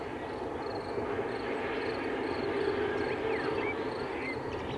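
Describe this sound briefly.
Distant intercity train rumbling across a long railway viaduct.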